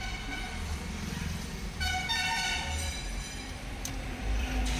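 Vehicle horn honking in traffic, heard from inside a moving car's cabin: a fainter honk about half a second in, then a louder honk about a second long around two seconds in, over the car's steady low road rumble.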